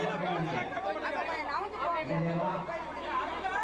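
A packed crowd of people talking and calling out all at once, many voices overlapping.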